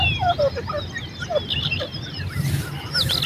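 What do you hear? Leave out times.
Birds chirping: faint, scattered short calls, some sliding down in pitch.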